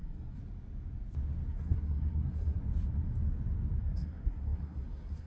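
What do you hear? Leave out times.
A car driving.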